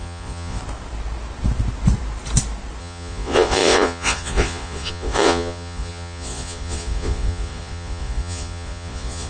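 Irregular clicks and taps of a computer keyboard and mouse, with two louder clicks about three and a half and five seconds in and fainter ticks after them.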